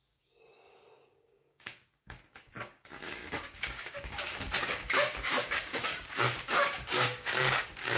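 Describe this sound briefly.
A large inflated latex balloon being handled: fingers squeaking and rubbing on the taut rubber, with puffs of air around the neck. A long run of quick squeaks comes first.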